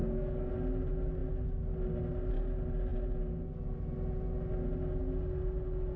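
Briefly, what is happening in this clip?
Cat 289D3 compact track loader's diesel engine and hydraulics running under load as it grades dirt, heard from inside the cab: a steady low drone with a steady whine through much of it and engine tones that waver as the machine works.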